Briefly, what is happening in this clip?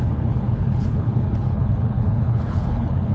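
Steady engine and road drone heard inside the cabin of a car cruising at a constant speed, in limp mode with the engine management light on.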